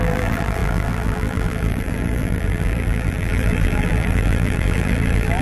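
A motor vehicle's engine idling steadily, with a low, even hum.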